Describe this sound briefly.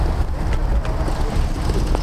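Wind buffeting a bicycle-mounted camera's microphone, with road rumble, as a group of road cyclists slows to a stop. A few sharp clicks and knocks from the bikes.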